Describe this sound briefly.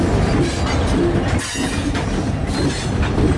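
Freight cars (tank car, covered hopper and boxcars) rolling past at close range: steel wheels clacking over the rail joints over a steady rumble of the cars.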